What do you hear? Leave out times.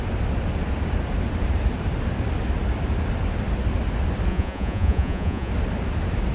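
Steady, unbroken rush of a large waterfall, with most of its weight in a low rumble.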